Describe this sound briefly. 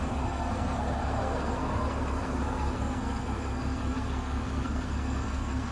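Bucket truck's engine idling steadily with a low hum while the hydraulic boom lowers the bucket.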